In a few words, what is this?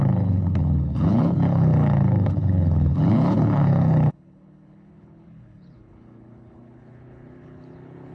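car exhaust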